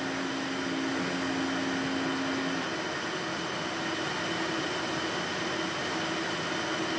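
Steady whir of precision air-conditioning machinery running, with a low hum tone that drops out about three seconds in.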